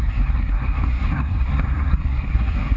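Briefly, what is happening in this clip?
Off-road vehicle engine running steadily under way, a continuous low rumble with no clear revving.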